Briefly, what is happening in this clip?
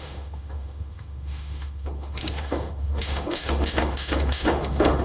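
Small clicks, taps and rattles of hand work on small metal parts: a battery cable's ring terminal and nut being fitted onto the stud of a battery kill switch.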